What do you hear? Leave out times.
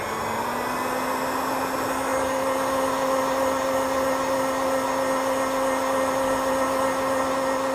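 Handheld electric heat gun (industrial hot-air dryer) running, drying paper wet with cyanotype sensitizer.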